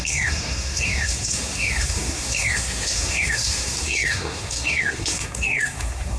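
Pedestrian crosswalk signal chirping: a short falling chirp repeated at a very even pace, about every three-quarters of a second, over the low rumble of street traffic.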